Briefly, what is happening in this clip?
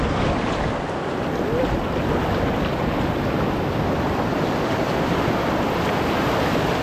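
Ocean surf breaking and washing up over the shallows in a steady rush of foaming water, with wind buffeting the microphone.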